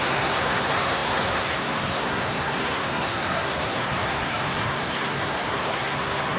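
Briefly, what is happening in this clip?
Fountain jet splashing down into its pool.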